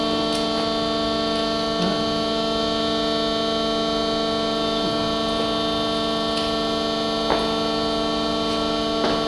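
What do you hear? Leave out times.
Steady machine hum from a running robot manipulator rig, several steady tones sounding together.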